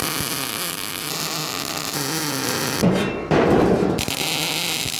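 MIG welder arc crackling and hissing steadily as it welds a steel charcoal chimney starter, breaking off briefly a little after two and a half seconds in and striking up again.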